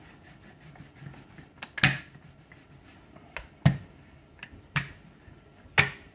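Wooden rolling pin rolled back and forth over dough on a floured granite countertop: a faint rub broken by about six sharp clicks, roughly one a second, starting about two seconds in.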